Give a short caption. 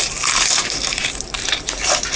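Close-miked eating of crispy BBQ Golden Olive fried chicken drumsticks.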